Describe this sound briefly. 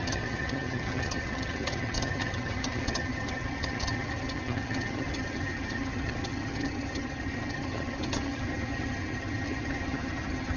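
Inside the cab of a Better.bike PEBL enclosed electric bike riding in rain.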